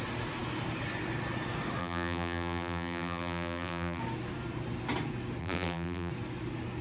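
A steady low hum with a constant hiss, and a few light knocks from handling, about four and a half and five and a half seconds in and again near the end.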